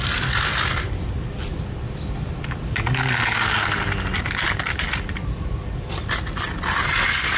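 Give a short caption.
Small gravel stones clattering and rattling in plastic toy dump-truck beds and a toy loader's bucket, with the toy trucks scraping over a gritty concrete floor, in three main bursts.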